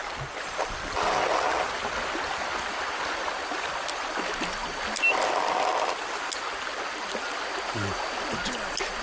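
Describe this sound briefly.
Steady rush of a fast-flowing river running over rock.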